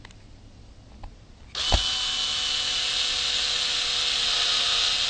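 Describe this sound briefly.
Cordless power screwdriver running to drive a screw into the plastic battery tray of an RC crawler chassis.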